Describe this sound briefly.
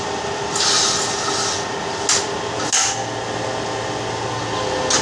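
Sharp knocks and clatters from a sliding glass window and its metal frame being handled, with a few short hissing swishes early on. A steady machine hum runs underneath.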